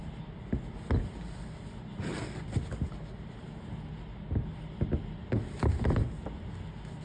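Leather boots handled and put down on a wooden board: scattered light knocks and a brief rustle, then a quick cluster of louder knocks as the pair is set down side by side.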